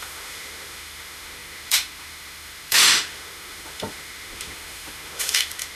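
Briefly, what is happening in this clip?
A series of sharp metallic clicks and clacks, about a dozen spread unevenly, from handling a Weihrauch HW99 break-barrel air rifle: the barrel being broken open and snapped shut, a pellet loaded, and the gun shouldered.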